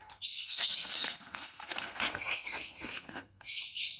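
Paper rustling and crackling as a folded instruction manual is pulled out of a cardboard box and opened out: an uneven run of crackles and swishes with a short lull near the end.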